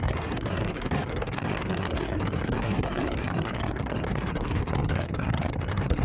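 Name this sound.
wind noise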